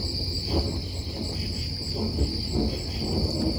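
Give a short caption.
Night insects calling in a steady, unbroken high-pitched trill, over a low steady background noise.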